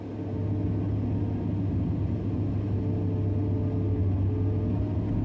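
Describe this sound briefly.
Caterpillar 318D excavator's diesel engine running steadily as the hydraulics work the stone grapple, heard from the operator's cab.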